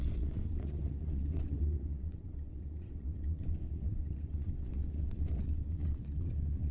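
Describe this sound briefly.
Steady low rumble of engine and road noise heard from inside a moving vehicle, the engine note rising and falling a few times as it drives.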